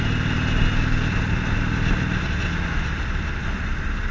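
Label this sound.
vehicle horn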